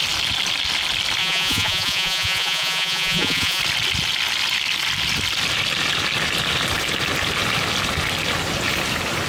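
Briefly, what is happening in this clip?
Chicken pieces frying in a pan of hot oil.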